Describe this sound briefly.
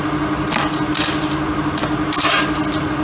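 Crispy fried mushroom chips crackling and clattering as they are dropped by hand into a plastic container: a string of irregular light clicks and crunches, over a steady low hum.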